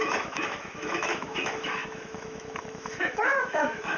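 A young child's short, high-pitched vocal sound, bending up and down in pitch, about three seconds in. Before it there are a faint steady tone and a few light taps.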